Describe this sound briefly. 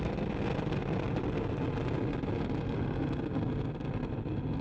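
Ariane 5 rocket at liftoff, its Vulcain main engine and two solid rocket boosters burning: a steady, deep roar.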